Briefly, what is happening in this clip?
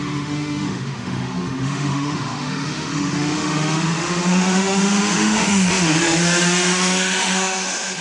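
A Lada saloon's engine revving hard, rising and falling over and over as it is driven through slalom gates, with its tyres squealing through the turns.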